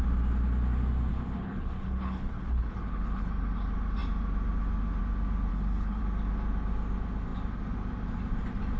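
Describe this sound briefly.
Interior running noise of a Solaris Urbino 15 III city bus under way: the low drone of its 9.2-litre DAF PR228U1 diesel engine and road rumble, with a few light rattles.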